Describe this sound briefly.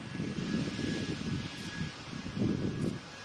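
Boeing 747's four jet engines running at taxi power as it rolls past: a steady whine over a deep, uneven rumble.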